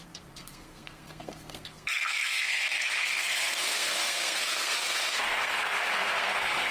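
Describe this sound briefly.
Crickets being mixed in a bowl give light clicks.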